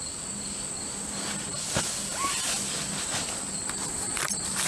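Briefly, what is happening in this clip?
Steady high-pitched insect chorus in the woods, with scattered clicks and rustles of movement on leaf litter.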